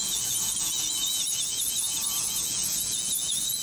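Electric nail drill (e-file) running with a small bit against a fingernail, filing the old gel during a gel fill: a steady high whine that wavers up and down in pitch.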